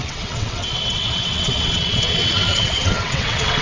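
A pack of motorcycles running together in a steady rumble of engines. A high held tone sounds over it from about a second in to near three seconds.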